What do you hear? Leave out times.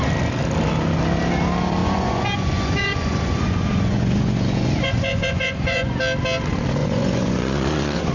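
Several motorcycles running and pulling away one after another, with horns tooting.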